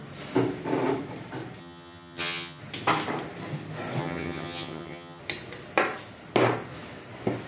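Irregular metal clinks, knocks and short scrapes of a screwdriver and a metal hard-drive caddy being handled against the sheet-metal chassis of an opened all-in-one computer, a dozen or so sharp knocks in no set rhythm.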